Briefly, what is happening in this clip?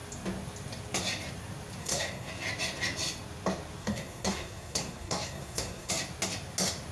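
Metal spatula scraping and clinking against a wok as garlic is stir-fried in sizzling oil.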